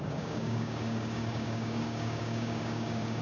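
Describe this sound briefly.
A tiller outboard motor drives a jon boat at speed, its engine note steady over the rush of wind and water.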